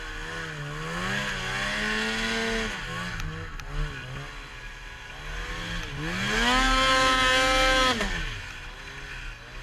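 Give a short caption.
Lynx Boondocker 800 snowmobile's two-stroke engine revving up and down as it ploughs through deep powder.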